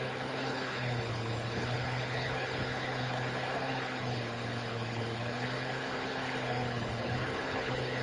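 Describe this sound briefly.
Stihl MS880 two-stroke chainsaw running at high revs under load, ripping a yew log along a Logosol F2 chainsaw mill. The engine pitch holds steady with slight wavering as the cut goes on.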